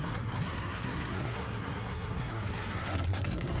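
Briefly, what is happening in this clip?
Hurricane-force wind and driving rain making a loud, steady rushing noise, with deep wind rumble buffeting the microphone.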